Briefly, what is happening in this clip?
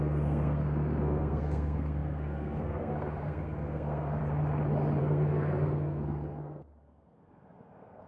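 AH-64 Apache helicopter's engines and rotor running with a steady low hum.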